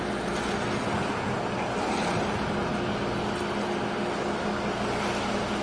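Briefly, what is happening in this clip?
Steady harbour ambience: a wide, even hiss of wind and water with a faint steady low hum underneath.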